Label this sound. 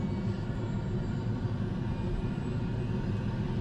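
helicopter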